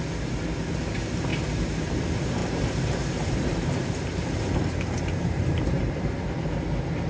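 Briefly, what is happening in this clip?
Ford Raptor pickup driving.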